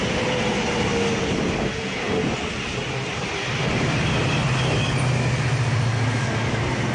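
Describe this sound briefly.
Korail Class 311000 electric multiple unit pulling into a station and passing at close range.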